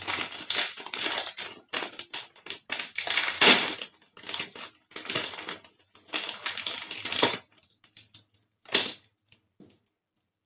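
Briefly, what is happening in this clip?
Paper and cardboard packaging being handled and unwrapped by hand.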